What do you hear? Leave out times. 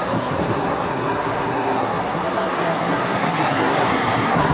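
Steady rumble and hiss of distant trains rolling along the track on the far bank: the tail of a freight train and a class 143 electric locomotive hauling an S-Bahn, mixed with wind.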